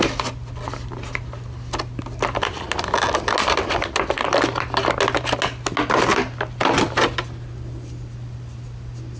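Thin clear plastic packaging crinkling and crackling in irregular bursts as a small action figure and its bow accessory are pulled free of it; the handling stops about seven seconds in.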